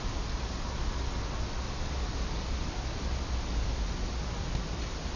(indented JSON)
{
  "title": "Kyrkvägen, Nyland, Sverige - Graveyard compost",
  "date": "2020-09-05 14:42:00",
  "latitude": "63.08",
  "longitude": "17.75",
  "altitude": "1",
  "timezone": "Europe/Stockholm"
}